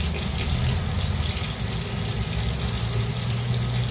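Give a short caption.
Kitchen sink faucet running steadily as hands are washed under it, with a few faint knocks.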